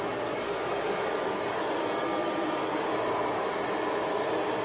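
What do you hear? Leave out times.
Kirby Legend II upright vacuum cleaner running steadily as it is pushed over carpet, with a constant high-pitched whine over its motor noise.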